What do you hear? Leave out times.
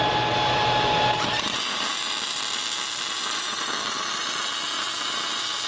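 MIG welding arc from an ESAB Rebel EMP 235ic running .035 wire fast and hot, at about 29 volts and 220 amps.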